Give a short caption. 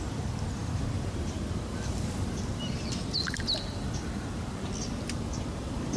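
Small birds chirping and calling in short scattered notes over a steady low rumble of outdoor background noise.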